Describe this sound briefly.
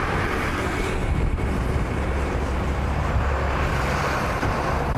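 A heavy dump truck's diesel engine rumbling as it passes close alongside.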